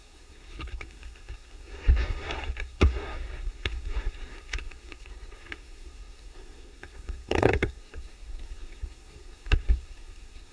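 Handling noise from an action camera moved about by hand: irregular rustles, scrapes and knocks, the loudest a short scraping burst about seven and a half seconds in, over a steady low rumble of wind on the microphone.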